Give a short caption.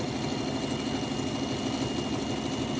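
Domestic electric sewing machine running at a steady speed, its needle stitching through fabric in one continuous run.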